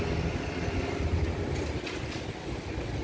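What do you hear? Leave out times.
Wind buffeting the microphone, a steady low rumble.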